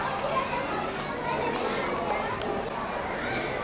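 A roomful of schoolchildren chattering at once: a steady hubbub of overlapping voices with no single speaker standing out.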